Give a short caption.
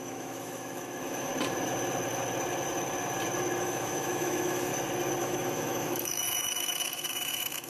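Small benchtop bandsaw running steadily while its blade cuts thin lite plywood wing ribs.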